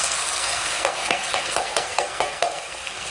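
Canned pinto beans and their liquid pouring into a hot frying pan of sautéed onions, hissing as they hit the oil. About a second in, a quick run of about eight sharp metallic knocks, some five a second, as the last beans are knocked out of the tin can.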